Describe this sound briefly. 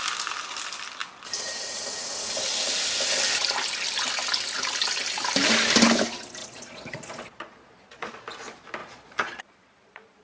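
Tap water running into a stainless steel colander of barley seeds as they are rinsed and stirred by hand.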